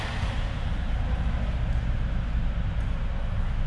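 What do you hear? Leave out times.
A car passing through a concrete parking garage.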